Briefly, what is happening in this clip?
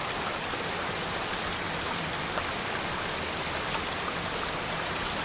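Rocky mountain waterfall: water rushing and splashing over rocks in a steady, even wash, with a few small splashes standing out now and then.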